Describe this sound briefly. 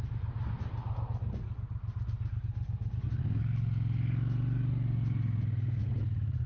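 Triumph Bonneville T120's 1200 cc parallel-twin engine running at low speed through a junction.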